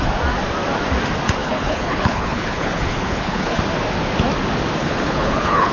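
Steady wash of surf and wind on a beach, with faint voices of beachgoers. A few sharp thuds stand out at irregular moments, the clearest about a second and a half and two seconds in.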